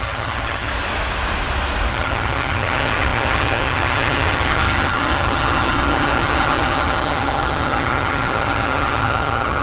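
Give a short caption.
Jet engines of a four-engine Boeing 747-400 airliner on final approach, heard from afar.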